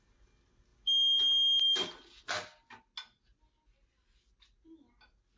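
A heat press's timer alarm gives one steady, high-pitched beep of about a second, signalling that the pressing time is up. Right after it come two loud clunks about half a second apart and a few lighter clicks as the press's clamp is released and the top platen is swung open.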